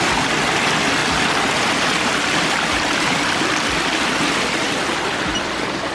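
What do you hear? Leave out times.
Water from a backyard pond waterfall spilling over several stone ledges into a rock-lined stream and pool: a steady rushing and splashing.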